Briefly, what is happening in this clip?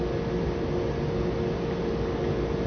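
Taiwan Railway EMU900 electric multiple unit standing at the platform with its doors open. Its onboard equipment gives a steady hum with a couple of steady tones.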